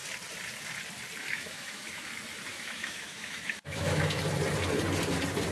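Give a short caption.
Steady rain falling on a street, an even hiss.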